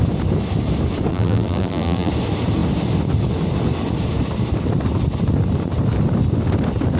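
Wind buffeting the microphone held out of a moving passenger train's window, over the steady running noise of the coach on the track.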